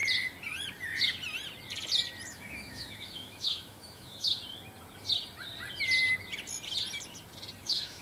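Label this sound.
birds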